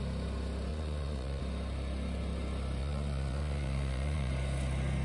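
Two portable inverter generators running side by side, a steady engine hum that grows a little louder in the second half.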